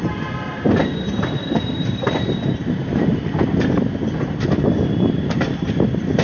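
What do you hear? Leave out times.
Passenger coach running out of the station, its wheels knocking over rail joints and points above a steady rumble.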